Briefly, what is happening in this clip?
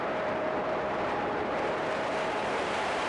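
Electric pusher motor of a Multiplex EasyStar foam RC plane whining steadily, heard through heavy wind rush on the onboard phone's microphone.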